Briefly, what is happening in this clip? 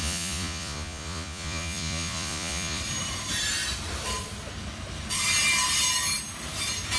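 Freight train cars rolling past close by, a steady low rumble of wheels on rail. High-pitched wheel squeal rises and fades several times.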